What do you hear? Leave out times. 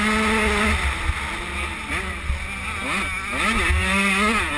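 KTM 85 two-stroke motocross engine revving hard on the track, its pitch constantly rising and falling as the throttle is worked and the gears change, with the revs dropping briefly a few times. Wind rumbles on the bike-mounted microphone underneath.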